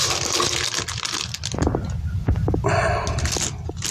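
Small plastic parts bags and a paper instruction sheet rustling and crinkling as they are handled, with a few sharp clicks about two and a half seconds in.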